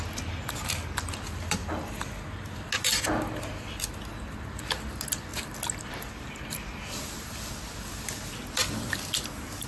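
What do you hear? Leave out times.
A metal spoon stirring and scraping a thick, chunky wet sauce in a stainless steel pot, with squelching and a few sharp clinks of spoon on pot.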